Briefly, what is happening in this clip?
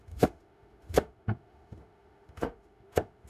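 A kitchen knife chopping potato, carrot and onion on a plastic cutting board.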